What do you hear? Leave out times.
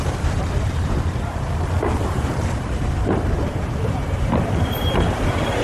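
Aerial fireworks going off.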